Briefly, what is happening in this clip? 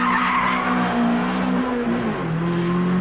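Toyota AE86 Corolla hatchback engine revving up and down as the car is drifted, its pitch rising and falling through each corner. The tyres squeal in three long stretches while the car slides sideways.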